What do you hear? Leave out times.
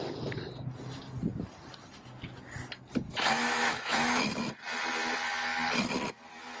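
Cordless rotary hammer in hammer-only mode, its chisel bit hammering rapidly against a seized rear brake drum to drive it off the hub.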